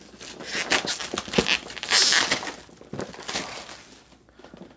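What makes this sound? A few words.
plastic wrap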